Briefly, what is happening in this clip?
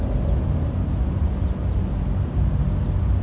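Outdoor evening ambience: a steady low rumble.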